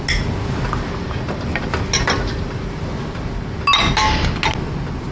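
Metal kitchen utensils and dishes clinking: a few separate clinks, with a louder cluster of them about three and a half seconds in.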